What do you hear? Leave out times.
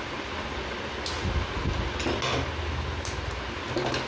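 Light clicks and rustles of control wires being handled and pushed into wiring duct and terminal blocks, over a steady low background hum.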